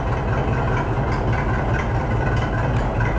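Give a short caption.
Grey Ferguson tractor's engine idling steadily.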